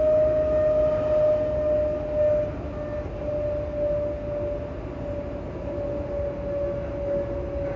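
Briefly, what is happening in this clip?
Class 334 Juniper electric train's traction motors heard from the gangway.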